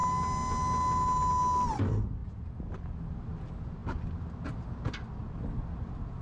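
A cordless power tool's electric motor spinning up to a steady whine and running freely for about two seconds, then cutting off abruptly with a knock. A few light metal clinks follow.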